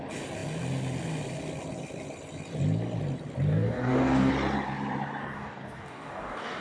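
A car driving past on a narrow lane: its engine and tyre noise swell to their loudest about three and a half to four and a half seconds in, then ease off.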